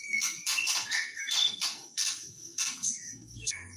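Young wild-caught white-rumped shama in a cage calling a quick run of short, sharp chirps, about three a second, with a few brief whistled notes among them. A sharp click comes near the end.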